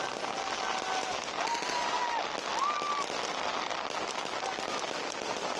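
Fireworks crackling: a dense, unbroken run of rapid small pops.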